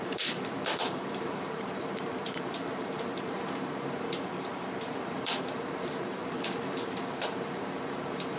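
A few sharp clicks and light taps of metal being handled, with a loud one about half a second in, a pair just after, and others near the middle and end, over a steady low hum.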